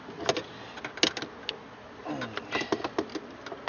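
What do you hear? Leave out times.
Scattered metal clicks and clanks from locking pliers clamped on a parking brake cable and the lever's ratchet wheel as the cable is tugged by hand. The cable will not move, which the owner takes for the rear cables being seized in their sheaths.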